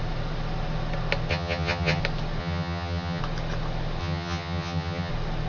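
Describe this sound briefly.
Steady low hum in the room.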